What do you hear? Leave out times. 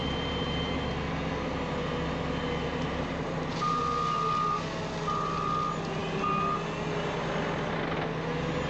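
Heavy diesel dump truck engine running, its pitch rising and falling, with a backup alarm beeping.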